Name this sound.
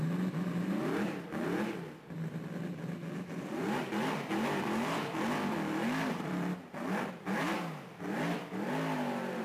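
race car engine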